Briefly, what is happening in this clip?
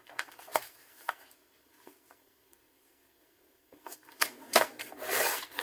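Paper rustling and light taps as a sheet of scrapbook paper is positioned on a sliding paper trimmer.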